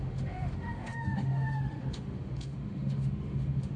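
A rooster crowing once, a drawn-out call lasting about a second and a half, starting about half a second in. A steady low hum runs underneath, with scattered light clicks.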